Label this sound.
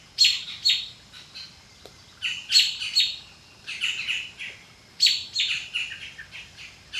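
songbird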